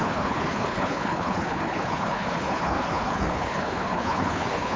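Steady background noise with a thin, even whine running through it, like a machine hum; no splashing or other sudden sounds.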